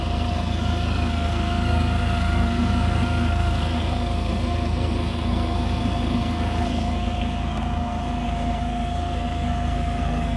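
Mercury 3.5 hp single-cylinder four-stroke outboard motor running steadily at quarter throttle, driving a kayak along.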